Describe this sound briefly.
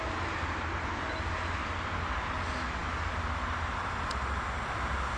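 Freight train of tank wagons passing close behind a DB class 185 electric locomotive: a low rumble as the locomotive comes by.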